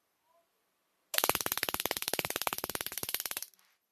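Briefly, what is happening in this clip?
High-voltage discharge from dual ignition coils firing through a microwave-oven bulb, a rapid run of evenly spaced snapping sparks.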